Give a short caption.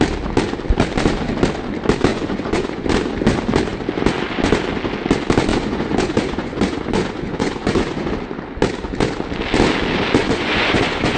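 Aerial fireworks display.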